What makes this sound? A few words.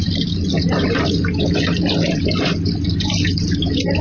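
sink water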